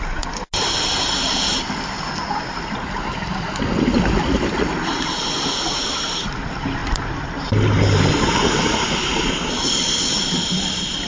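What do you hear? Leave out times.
Diver breathing through a scuba regulator underwater.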